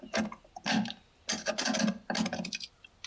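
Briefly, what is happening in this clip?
A thin metal rod scraping flaky rust off an old steel bayonet scabbard in quick repeated strokes.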